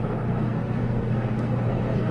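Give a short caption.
A steady low hum.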